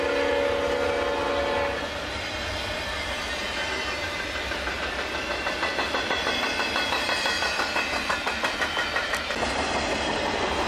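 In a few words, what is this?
freight train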